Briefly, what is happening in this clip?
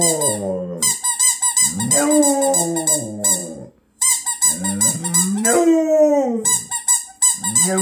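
A dog howling, its first attempts at howling.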